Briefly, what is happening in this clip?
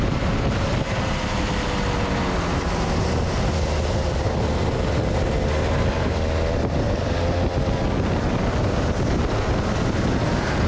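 Two-stroke kart engine running hard, heard from the driver's seat, its pitch rising and falling several times as the throttle is opened and closed through the corners. Wind buffets the microphone.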